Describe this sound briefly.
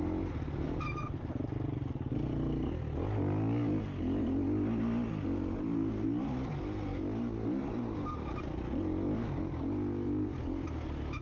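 KTM EXC 250F's single-cylinder four-stroke engine running under constantly changing throttle, its pitch rising and falling, with a few short clattering knocks.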